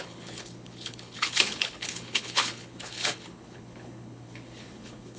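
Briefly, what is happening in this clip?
Plastic shrink-wrap on a stack of new skateboard decks crinkling and rustling in short bursts as it is handled, over a steady low hum.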